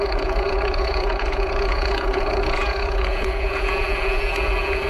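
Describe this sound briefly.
Wind rushing over the microphone of a camera riding on a moving bicycle: a loud, steady rush with deep rumble and a constant hum.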